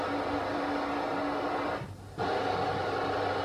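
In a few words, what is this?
machine hum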